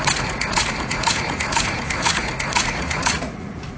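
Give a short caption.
Singer 153W103 walking-foot cylinder-arm sewing machine stitching leather.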